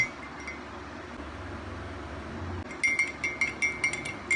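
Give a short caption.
A spoon clinking against a glass mug as a milk drink is stirred: a few separate ringing clinks.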